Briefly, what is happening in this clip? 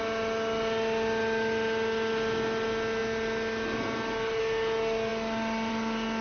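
Hydraulic waste-paper baler running.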